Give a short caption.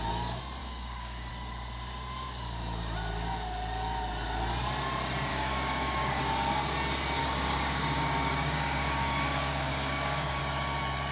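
Diesel tractor engine running hard while pulling a disc harrow through dry soil.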